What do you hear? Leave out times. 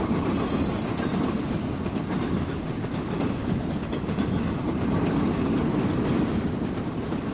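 Freight cars rolling steadily past at close range: a continuous rumble of steel wheels on rail, with repeated clicks as the wheels cross the rail joints.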